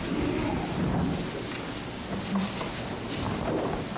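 Steady rumbling, hissing background noise with a few soft knocks and rustles, and a brief swell about a second in.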